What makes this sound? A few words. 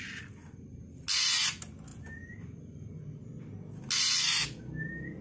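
magpie-robin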